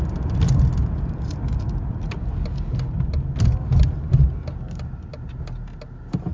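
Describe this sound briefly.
2000 Mercedes-Benz CL500's 5.0-litre V8 heard from inside the cabin while driving.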